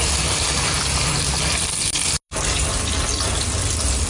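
Water poured from a small steel cup into a pot of frying jackfruit pieces, a steady splashing hiss. It breaks off twice with brief silences.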